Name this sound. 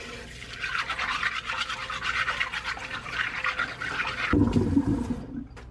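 knife chopping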